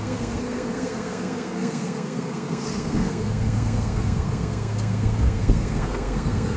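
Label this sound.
honey bees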